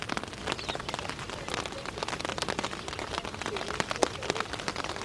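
Rain falling, a dense, irregular patter of drops striking close to the microphone.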